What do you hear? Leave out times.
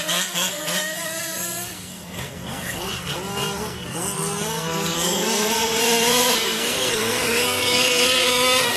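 Radio-controlled off-road truck's small engine buzzing, its pitch rising and falling over and over as the throttle is worked, with a steadier engine note running underneath.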